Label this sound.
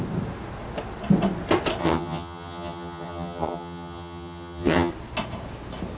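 metal hardware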